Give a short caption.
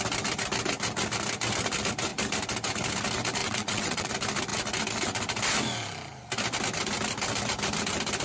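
Supercharged V8 of a vintage front-engine dragster running at idle with a loud, rough, crackling cackle, broken by four brief drops in level.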